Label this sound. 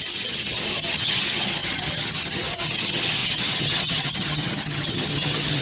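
steam locomotive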